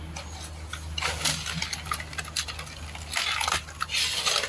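Scattered light ticks and rustles on the pond bank, with two sharp clicks about three and a half seconds in. Near the end comes a swell of splashing water as a hooked fish is hauled from the pond.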